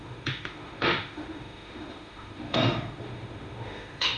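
Stainless steel kitchenware clinking: a perforated steel spatula and steel plates knocking together four times, the first knock faint, each with a short metallic ring.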